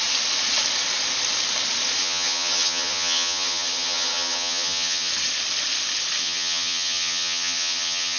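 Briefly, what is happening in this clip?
Pork-wrapped potato sticks frying in a covered frying pan: a steady, quieter hiss under the glass lid with a few light clicks.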